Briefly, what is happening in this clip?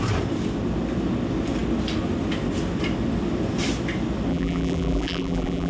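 Household cleaning and tidying.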